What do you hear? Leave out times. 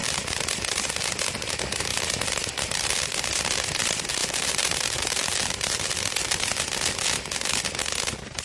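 Pinto 'Casablanca' firework fountain battery burning.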